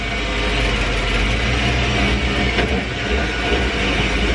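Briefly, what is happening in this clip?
Chevy 350 V8 in an M715 military truck running under way, heard inside the open cab with a low rumble and rhythmic clatter.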